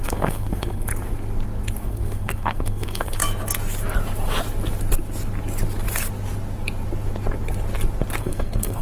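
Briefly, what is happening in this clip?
Close-miked biting and chewing of square chocolate 'iceberg lava' desserts: repeated sharp crunches and crackles as the set chocolate breaks, with the paper wrapper crinkling as it is peeled back. A steady low hum runs underneath.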